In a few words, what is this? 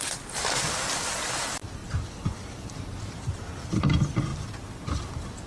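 knife chopping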